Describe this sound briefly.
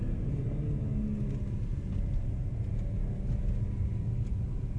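BMW E46 320ci's M54B22 2.2-litre straight-six, fully decatted with an M52 exhaust system, pulling under acceleration, its revs rising and falling several times. Heard from inside the cabin.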